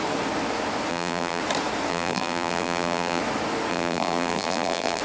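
Hands handling a thin cardboard puzzle box and folding its flaps shut, with scattered small taps and clicks over a steady hiss. One sharper click comes about halfway through, and a quick cluster of small ones comes near the end.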